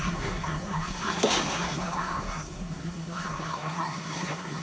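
Hooked largemouth bass splashing at the pond's surface as it is reeled in to the bank. The splashing is faint under steady wind noise on the microphone, with one sharper splash about one and a half seconds in.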